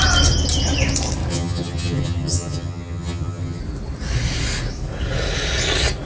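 Shell of a boiled duck egg (balut) crackling as it is peeled by hand, a run of small clicks about one and a half seconds in, then biting and chewing with two short noisy breaths near the end. A steady low hum underneath.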